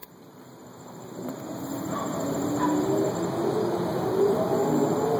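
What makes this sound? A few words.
bird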